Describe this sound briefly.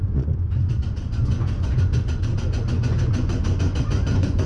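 Wacky Worm roller coaster train running on its steel track, heard from on board.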